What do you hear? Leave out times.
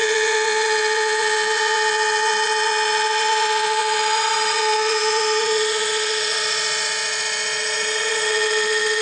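Computer flatbed scanner running a scan, its motor giving a steady multi-tone whine as the scan head travels.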